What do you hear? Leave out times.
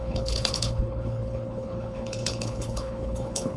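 Close-miked eating sounds: chewing with scattered small clicks and taps, some in quick clusters, over a steady low hum.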